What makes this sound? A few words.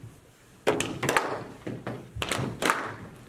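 claps and thuds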